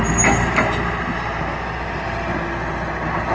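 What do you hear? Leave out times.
Liebherr 936 crawler excavator's diesel engine running steadily while it digs, with sharp clanks and knocks of the bucket against rock.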